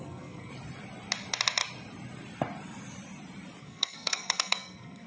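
Manual hydraulic AC hose crimper being hand-pumped: its lever and pump give two quick runs of sharp clicks, about one and a half and four seconds in, with a duller single knock between them and another near the end.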